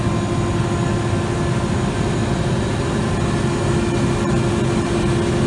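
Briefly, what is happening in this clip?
Steady running of a tractor engine and a Claas combine harvester working alongside, heard from inside the tractor cab while the combine unloads grain into the trailer.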